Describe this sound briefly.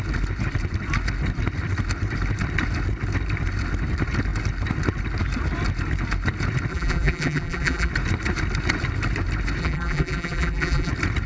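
Steady low rumble and water noise of a pedal boat moving along, picked up by a camera mounted on its hull.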